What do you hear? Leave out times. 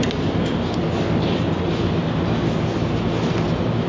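Compound bows being shot.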